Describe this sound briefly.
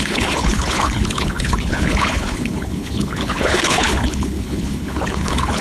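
Water sloshing and splashing with slow, irregular strokes as people wade through a shallow, weedy pond.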